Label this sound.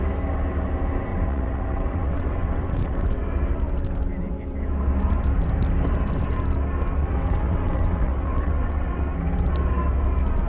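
loader engine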